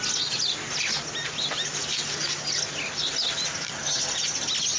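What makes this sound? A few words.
birds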